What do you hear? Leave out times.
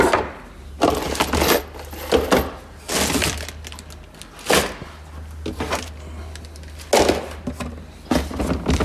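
Hard plastic stacking storage bins clattering and knocking against one another as they are handled and stacked, in a quick, irregular run of knocks.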